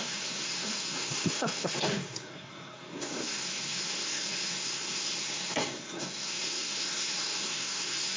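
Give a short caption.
Compressed air hissing steadily into a Mickey Thompson 33x10.5-15 race slick on a tire changer, its bead just seated by an ether flash.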